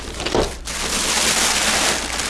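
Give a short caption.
Paper crumpling and tearing as a wrapped gift box is opened, in bouts of rustling with a few sharp knocks.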